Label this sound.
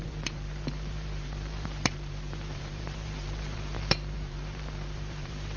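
clink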